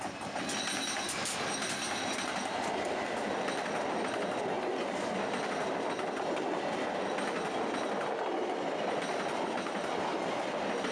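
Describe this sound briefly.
VIA Rail passenger train, led by a GE P42 Genesis diesel locomotive, approaching and passing at speed.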